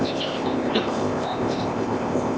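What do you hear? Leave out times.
Outdoor ambience of small birds chirping repeatedly in the background over a steady hiss.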